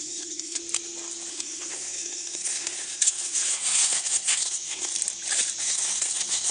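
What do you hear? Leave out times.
Aluminium foil crinkling and crumpling as it is wrapped and pressed by hand around a squash plant's stem.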